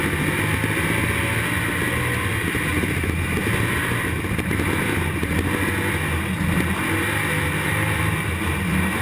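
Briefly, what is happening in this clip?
IMCA stock car's V8 racing engine under race load, recorded from on board the car.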